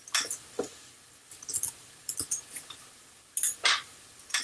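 Computer mouse clicks and keyboard keystrokes, irregular and in small clusters, as bones are selected and renamed in a 3D program.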